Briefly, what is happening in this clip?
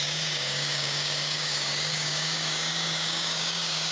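Ford 8600 Pro Farm pulling tractor's turbocharged diesel engine running flat out under load while pulling the sled.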